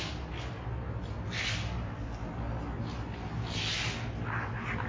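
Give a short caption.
Felt whiteboard eraser rubbed across a whiteboard in a series of short, irregular swishing strokes, about half a dozen.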